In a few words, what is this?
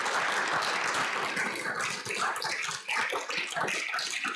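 applause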